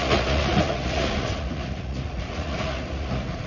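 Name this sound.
fabric rustling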